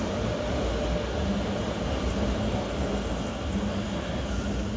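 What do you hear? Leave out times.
Oslo T-bane metro train running along the track.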